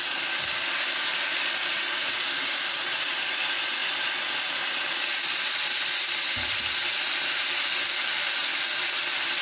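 Chopped vegetables with chilli and soy sauce sizzling in a non-stick frying pan on a gas hob, a steady hiss that grows louder about halfway through.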